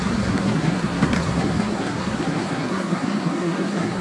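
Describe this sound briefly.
Model railway train running along the track, heard from on board: a steady rumble of wheels on rail joints and the locomotive's motor.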